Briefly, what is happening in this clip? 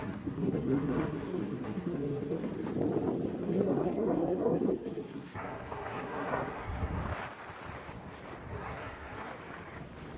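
Wind rushing over a handheld camera's microphone while skiing downhill, mixed with the hiss and scrape of skis sliding over packed, groomed snow.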